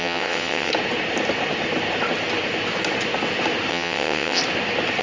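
Water dripping from 2-litre-per-hour drip irrigation emitters into partly filled plastic planter pots: a steady faint water noise with a few small drip ticks.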